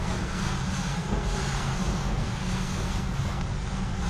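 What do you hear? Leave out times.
Mercury Verado four-stroke outboard running steadily at cruising speed, an even drone under wind buffeting the microphone and the rush of the boat's wake.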